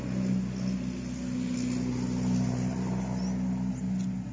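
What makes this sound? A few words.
motor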